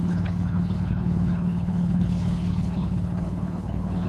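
Small boat motor running at a steady idle: an even low hum that holds the same pitch throughout.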